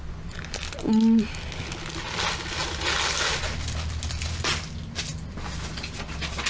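Plastic product packaging rustling and crinkling as bagged items are handled and put aside, with a few sharp light clicks and taps.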